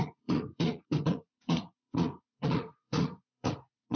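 A young child making a rapid string of short, sharp mouth noises, about three a second.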